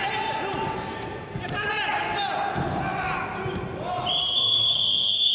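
Referee's whistle blown in one long, steady blast about four and a half seconds in, stopping the wrestling. Before it, voices of coaches and spectators shouting.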